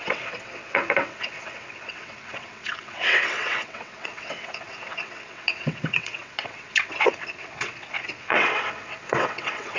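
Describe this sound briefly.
Close-up eating sounds: a person chewing mouthfuls of rice eaten by hand, with scattered short clicks and soft knocks of fingers and plate.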